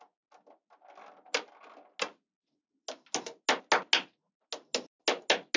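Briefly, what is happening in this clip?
Small magnetic balls clicking sharply as strips of them are snapped onto a wall built of the same balls, in quick clusters of clicks.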